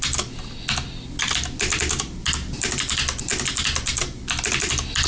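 Typing on a computer keyboard: quick runs of key clicks with short pauses between them.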